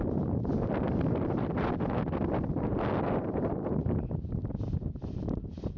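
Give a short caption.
Wind buffeting the microphone, with a twig broom beating out burning dry grass.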